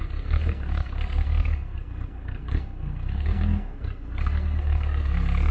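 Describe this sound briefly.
Case 580C backhoe's engine running under load as the front loader bucket is raised and lowered.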